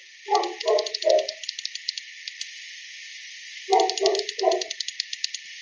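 Two runs of rapid, faint computer-mouse clicks, about a second each, as an on-screen value is stepped one click at a time. Each run has three short, muffled low sounds under the clicks.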